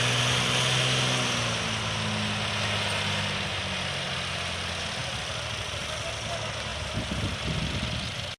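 Diesel farm tractor engines running steadily under load, hauling an overloaded sugarcane trolley: a low drone that slowly fades as they move off, then cuts off abruptly near the end.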